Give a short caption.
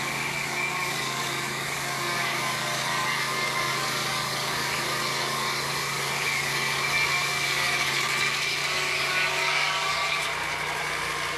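Vectron portable sawmill's engine running steadily under a constant drone.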